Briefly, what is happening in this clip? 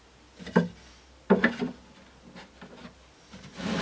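Pallet-wood slats knocking against wood as they are set into the base of a wooden TV cabinet.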